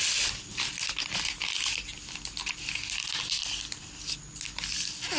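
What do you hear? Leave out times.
Glossy glace paper crinkling and crackling in uneven bursts as hands fold it inward and press it against the corner of a cardboard shoe box.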